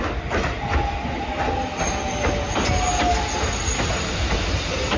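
Hakone Tozan Railway train running with a steady low rumble and sharp clicks from the wheels on the rails. The wheels squeal with high tones from about a second in until just past the middle.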